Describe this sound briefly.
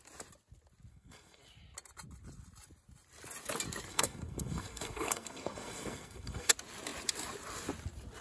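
Old car body parts being handled in a pile.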